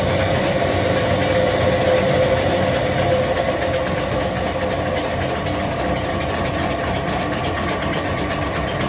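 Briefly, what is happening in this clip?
An electric household flour mill (chakki) running steadily while grinding grain into flour: a continuous mechanical drone with a constant hum.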